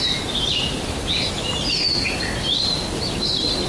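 Birds singing: a continuous run of short, high chirps and whistled notes, some sliding in pitch, overlapping one another.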